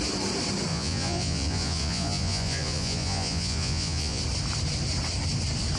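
Insects chirring steadily: a high-pitched, rapidly pulsing drone over a faint low background rumble.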